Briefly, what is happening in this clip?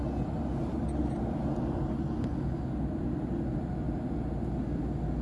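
Steady, deep cabin drone of a Southwest Airlines Boeing 737 in flight: engine and airflow noise heard from inside the cabin at a window seat over the wing.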